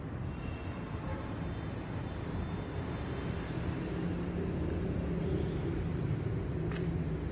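A steady low mechanical rumble, with faint high whining tones for a few seconds and a sharp click about seven seconds in.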